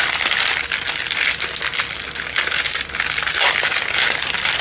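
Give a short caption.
Clear plastic packaging bags crinkling and crackling as they are handled and opened, without pause.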